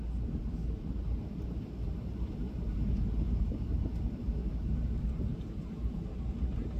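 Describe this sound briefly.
Jet airliner (Jeju Air Boeing 737) heard from inside the cabin while it moves on the ground just before takeoff: a loud, steady low rumble of engines and airframe.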